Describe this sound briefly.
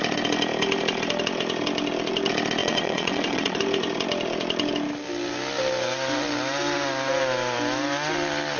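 Chainsaw running and cutting into a tree.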